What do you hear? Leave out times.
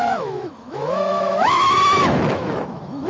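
FPV quadcopter's motors and propellers whining, the pitch sweeping up and down with every throttle change, with several sudden loud throttle surges.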